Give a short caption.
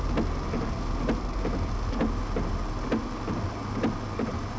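Car engine idling in stopped traffic, heard from inside the cabin through a dashcam microphone: a steady hum and noise.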